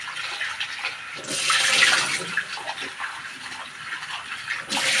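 Running water from a tap splashing into a sink, growing louder about one and a half seconds in and again near the end.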